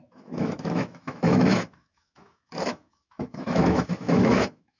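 Body filler being spread and drawn across a car door panel with a long flat spreader: three scraping strokes, the first and last over a second long and a short one between them.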